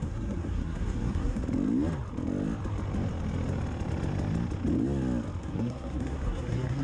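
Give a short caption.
Dirt bike engine ridden hard on a muddy track, the throttle opened and shut again and again.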